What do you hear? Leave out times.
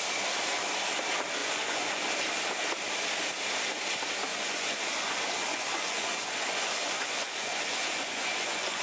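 Class 52 'Western' diesel-hydraulic locomotive D1010, with twin Maybach engines, running at the head of a train, heard from an open carriage window among rushing wheel and rail noise.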